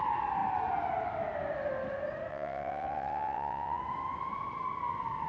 Av. des Sept Bonniers, Forest, Belgique - Ambulance and street ambience
Recording from 2009 (PCM-D50), siren sound was saturated, I recently decliiped it with Izotope RX9 declip module and it's quite ok.
4 January 2009, 12:30